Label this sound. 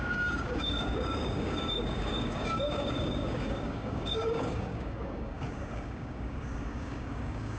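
tram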